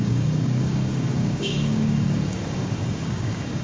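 Road traffic beside the stall: a steady low rumble of passing vehicle engines and tyres. A brief high-pitched tone cuts through about one and a half seconds in.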